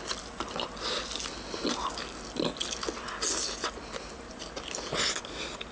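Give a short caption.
Close-up mouth sounds of gnawing and chewing LA galbi, marinated beef short ribs, off the bone: many small wet clicks and crunches.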